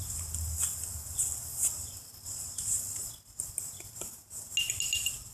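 A quick cluster of sharp, ringing metallic clinks a little after four and a half seconds in, the loudest thing here, amid faint scattered taps, over a steady high chirring of insects.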